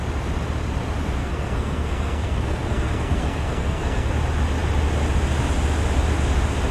Britzer Verbindungs-Kanal, Baumschulenweg, Berlin - ship passing, engine drone
canal (Britzer Verbindungskanal), cargo ship passing, engine drone, waves
(SD702, Audio Technica BP4025)
Berlin, Germany, 17 August